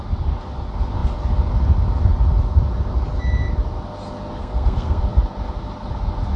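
Steady low rumble and faint hum of room noise, with one short high beep about halfway through.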